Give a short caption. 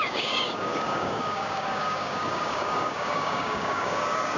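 Pickup trucks towing hay wagons rolling slowly past, engines running under a steady wash of noise.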